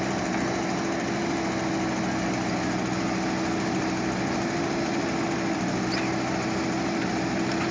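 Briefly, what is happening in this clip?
JCB backhoe loader's diesel engine running under load as the rear backhoe digs.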